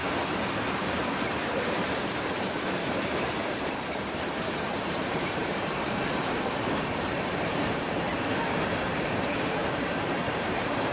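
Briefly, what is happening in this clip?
Freight cars of a long train rolling past close by: a steady roar of steel wheels on rail with clickety-clack over the rail joints, as tank cars give way to empty covered grain hoppers.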